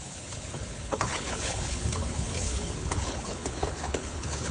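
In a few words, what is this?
ladle and wok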